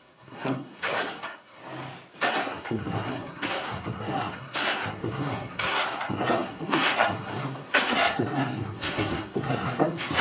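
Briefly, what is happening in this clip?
Restored hand plane taking repeated strokes along a wooden board, each stroke a short hiss of the blade shaving the wood.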